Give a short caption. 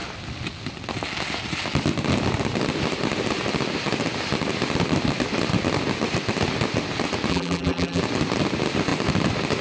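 Fireworks display: aerial shells bursting, first as separate bangs.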